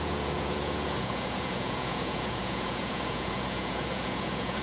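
Cessna 172 Skyhawk's piston engine and propeller running steadily, heard inside the cabin under a wide hiss of air noise; the engine's note changes slightly about a second in.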